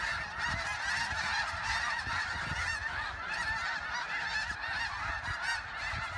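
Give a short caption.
A huge flock of snow geese calling, a dense unbroken din of overlapping honks.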